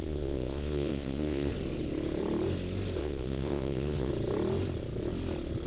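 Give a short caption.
Dirt bike engine revving up and down hard as the bike pushes through a river crossing, with water splashing around the front wheel.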